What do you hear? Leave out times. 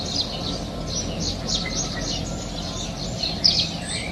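Birds chirping.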